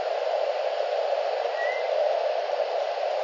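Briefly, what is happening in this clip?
Steady static-like hiss from a remote wildlife camera's microphone.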